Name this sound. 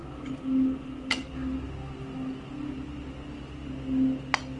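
spoon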